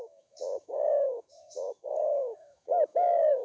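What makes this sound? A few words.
dove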